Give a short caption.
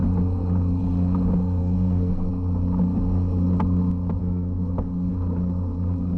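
Generic 52cc air-cooled two-stroke outboard motor, a string-trimmer-type engine, running at a steady speed and pushing a kayak along, its note holding constant.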